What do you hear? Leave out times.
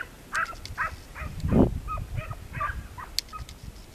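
Hunting hounds baying in chase: many short, overlapping calls in two spells.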